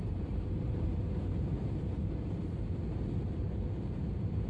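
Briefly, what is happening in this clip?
Steady cabin noise heard from a window seat over the wing of an Airbus A320 descending on approach: engine and airflow noise, mostly low and even, with a faint steady tone above it.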